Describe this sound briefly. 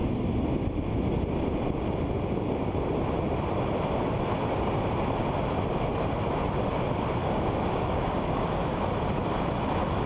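Car driving at speed on a race circuit: a steady rush of engine, tyre and wind noise with no clear changes in pitch or level.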